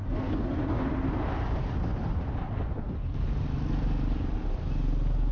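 Porsche Cayenne SUV driving slowly, engine running steadily with a low hum and road noise. The lowest drone grows louder near the end.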